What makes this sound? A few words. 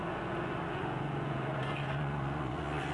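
engine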